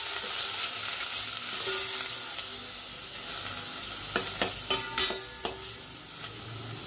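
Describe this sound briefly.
Paneer cubes sizzling as they fry in melted ghee in a stainless steel pan, stirred with a metal spatula. The spatula scrapes and clinks against the pan.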